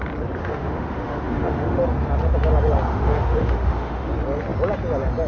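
Background chatter of several people talking indistinctly, over a steady low rumble, with a few faint clicks.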